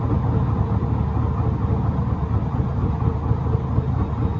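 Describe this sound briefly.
Hoover H-Wash 700 front-loading washing machine spinning its drum on a cottons 60° cycle, a steady low hum of motor and drum that holds unchanged throughout. The load is heavily over-sudsed.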